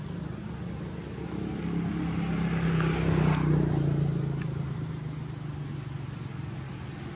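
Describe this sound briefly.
Engines of passing road vehicles.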